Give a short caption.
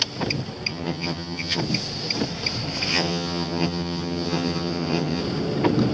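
Car driving on a wet road, heard from inside the cabin: steady tyre and road noise with scattered light ticks and clicks.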